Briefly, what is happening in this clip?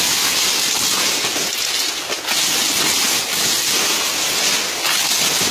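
Dry sugarcane leaves being scraped and torn off standing cane stalks with a homemade blunt sheet-metal stripping tool on a handle.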